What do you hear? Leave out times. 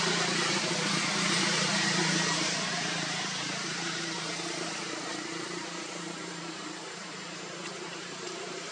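A steady low motor hum, like an engine running.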